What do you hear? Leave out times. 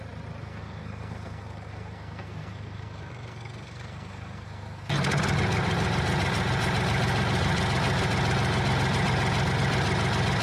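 An engine running steadily at idle, low and even.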